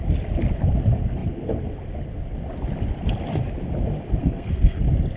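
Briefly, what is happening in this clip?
Muffled, uneven rumble of wind and sea water slapping against a small boat's hull, with scattered faint knocks.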